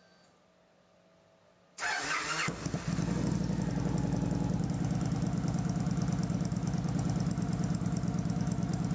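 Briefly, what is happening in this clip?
Victory Vision V-twin started up through aftermarket Freedom Performance true-dual exhaust pipes.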